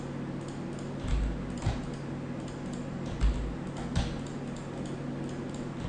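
A handful of separate computer keyboard key presses and mouse clicks, made while Blender hotkeys such as Make Edge/Face are used, over a steady low hum.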